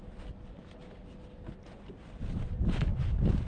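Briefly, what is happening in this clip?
Riding a Doppelmayr detachable quad chairlift: wind on the microphone and a low rumble, with a faint steady hum.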